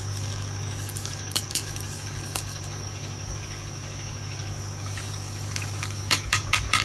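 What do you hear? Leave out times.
Small hard plastic toy pieces being handled: scattered sharp clicks and taps, with a few quick runs of five or six clicks, over a low steady hum.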